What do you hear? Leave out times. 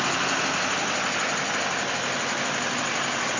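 A diesel truck engine idling steadily.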